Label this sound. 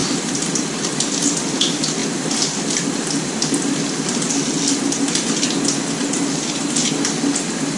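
straight razor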